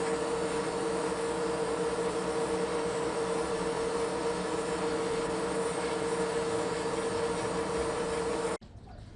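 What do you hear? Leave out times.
Hobby paint spray booth's extractor fan running with a steady hum and a strong drone, under the hiss of an airbrush spraying paint.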